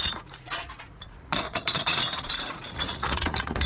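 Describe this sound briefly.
Glass bottles and jars clinking and knocking against each other and the plastic walls of a wheelie bin as they are lifted out one by one, with brief pauses between handfuls.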